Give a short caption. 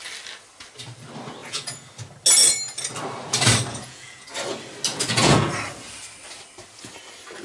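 Metal clanks and knocks from handling tools and parts around a cast-iron tractor steering box.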